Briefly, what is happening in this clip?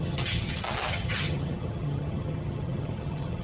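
A metal straight edge being set down and shifted into place on a flat sheet of duct metal.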